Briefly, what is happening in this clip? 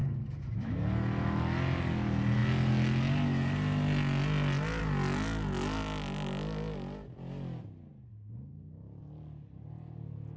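Loud vehicle engine revving hard, its pitch rising and falling again and again.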